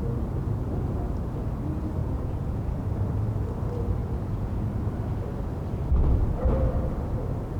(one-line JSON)
{"title": "Berlin: Vermessungspunkt Friedel- / Pflügerstraße - Klangvermessung Kreuzkölln ::: 02.11.2010 ::: 23:57", "date": "2010-11-02 23:57:00", "latitude": "52.49", "longitude": "13.43", "altitude": "40", "timezone": "Europe/Berlin"}